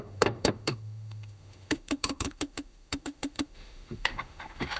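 A few sharp taps of an egg cracked on the rim of a bowl, then a quick run of clicks, about six a second, as a wire whisk beats egg yolks against the bowl. Near the end a whisk scrapes steadily around a pan of thickening milk, flour and sugar.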